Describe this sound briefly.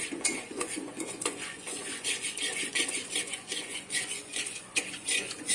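A perforated metal spoon scraping and clinking against the inside of a pressure cooker as popcorn kernels are stirred continuously in oil, before any kernel has popped.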